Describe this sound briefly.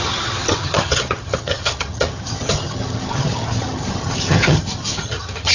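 The plastic case of a Philco portable CD boombox being handled on a workbench: scattered clicks, knocks and scrapes.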